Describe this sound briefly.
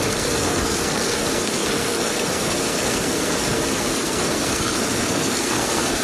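DL2 motor draisine running steadily along the rails, a loud, even engine drone with a steady hum that does not change speed.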